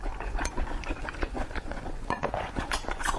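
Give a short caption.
Close-miked chewing and eating of steamed rice and braised pork skin: irregular wet mouth clicks and smacks.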